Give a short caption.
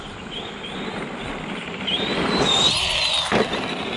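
Electric RC truck driving fast over gravel.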